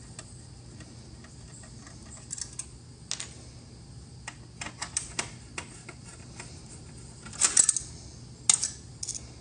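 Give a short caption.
Irregular clicks and light metallic clinks of a screwdriver working screws out of a laser printer's sheet-metal side frame.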